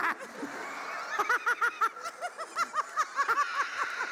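Theatre audience laughing, many voices at once, with the laughter swelling into rapid repeated bursts about one and a half seconds in.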